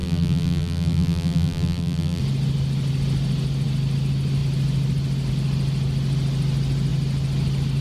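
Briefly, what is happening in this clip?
Helicopter in flight heard from inside the cabin: a loud, steady low drone of engine and rotors, with a high turbine whine that slowly rises in pitch.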